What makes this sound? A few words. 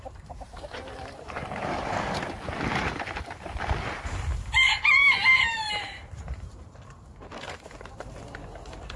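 chicken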